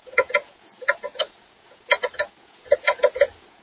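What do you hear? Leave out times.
Tufted titmouse pecking at a seed on a plastic feeder perch.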